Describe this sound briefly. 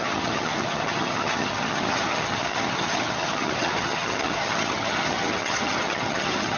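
Steady wind rushing over the microphone, with a low steady hum underneath.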